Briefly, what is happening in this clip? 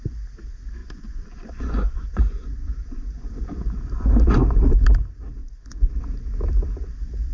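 Underwater sound picked up by a diver's camera.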